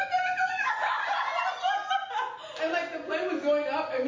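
A group of young women laughing and chuckling together, several voices overlapping.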